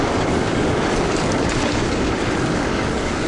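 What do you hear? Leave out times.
Steady rush of wind buffeting the microphone, with road and tyre noise, while riding a 2000 W e-bike at speed.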